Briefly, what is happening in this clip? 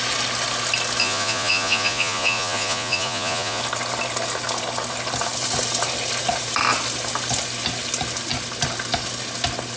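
Food sizzling as it fries in a nonstick frying pan.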